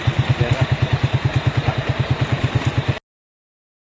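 A motorcycle engine idling with a rapid, even putter of about a dozen beats a second. It cuts off suddenly about three seconds in.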